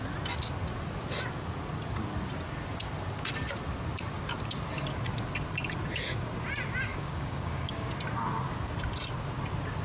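Small clicks and taps of a metal spoon against an egg and the steel wok as the egg is broken open, over a steady low rumble. A short bird call about six and a half seconds in.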